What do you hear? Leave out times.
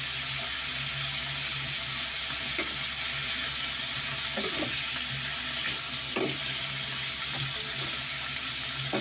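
Chicken pieces frying in oil in a pan, browning with a steady sizzling hiss. Now and then a metal spatula clicks and scrapes against the pan as the pieces are stirred.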